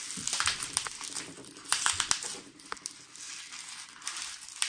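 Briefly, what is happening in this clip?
Bubble wrap crinkling and rustling in irregular crackles as it is pulled by hand off a small cardboard box.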